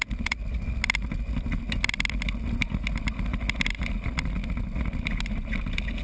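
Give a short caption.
Wind buffeting a GoPro's microphone as a mountain bike rides a rough dirt track, a steady loud rumble with frequent clicks and rattles from the bike jolting over bumps.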